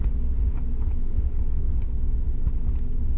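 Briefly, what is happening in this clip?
A loud, low rumbling noise over a steady low hum, with a few faint clicks, in a kitchen where a hard gummy candy is being chewed.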